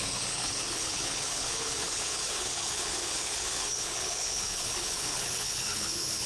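DeWalt miter saw spinning up with a rising whine, then its blade cutting through an 80/20 aluminum extrusion. It runs loud and steady, and a higher, shriller tone joins about three and a half seconds in.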